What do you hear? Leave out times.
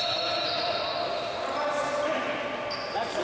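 Basketball game in a large, echoing sports hall: the ball bouncing on the wooden court, with players and spectators calling out throughout.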